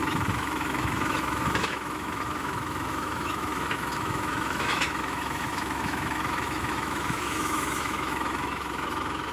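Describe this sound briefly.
Tractor diesel engine running steadily under load as it pulls a groundnut digger through a peanut field, with a dense low chugging.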